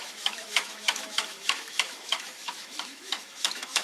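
Wire balloon whisk beating thin ghevar batter of flour, ghee and chilled water in a metal bowl, the wires clinking against the bowl about three times a second in a steady rhythm.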